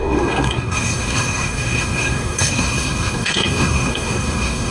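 Wire whisk stirring sauce in a stainless steel saucepan, with a few light metal clinks of the whisk against the pan. A quick cluster of clinks about three and a half seconds in is the loudest.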